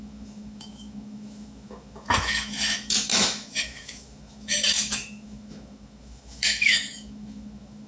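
Metal cutlery clinking against a ceramic plate as a slice of cake is served onto it and spooned, in three short clusters of clinks a couple of seconds apart. A faint steady hum runs underneath.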